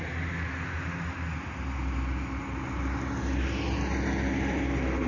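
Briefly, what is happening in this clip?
Fire truck's engine and tyres drawing near and passing, with a low engine hum under a tyre rush.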